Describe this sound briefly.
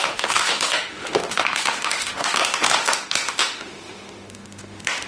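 A dog chewing and crushing an empty plastic bottle.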